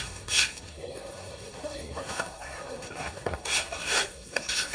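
A few short scrapes of a mason's trowel working mortar in a basin, with faint voices in the background.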